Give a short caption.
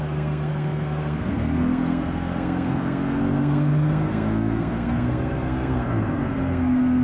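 Alexander Dennis Enviro200 bus engine with Allison automatic gearbox heard from inside the saloon.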